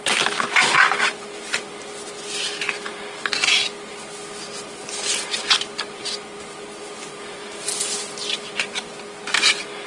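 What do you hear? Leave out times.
Hands handling the white cardboard retail box of an iPad mini and its paper inserts: irregular rustles, scrapes and sharp taps of card and paper being slid and pulled, over a faint steady hum.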